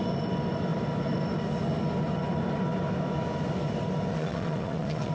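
Freight cars of a departing Union Pacific local rolling by on the rails, a steady rumble with faint steady high tones from the wheels.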